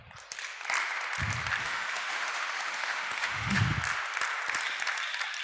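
Audience applauding: dense clapping that swells up about half a second in and then holds steady.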